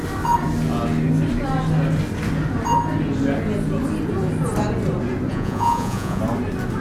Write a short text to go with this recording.
Saturday afternoon in the supermarket